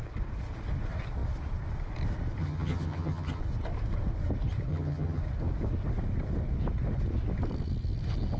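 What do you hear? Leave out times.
Wind buffeting the action camera's microphone while riding a Cannondale Topstone gravel bike along a dirt trail at about 20 km/h, with tyre rumble and frequent small clicks and rattles from the bike over the uneven ground.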